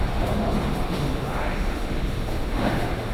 From the station platform, Through the hall, Go to the square outside the station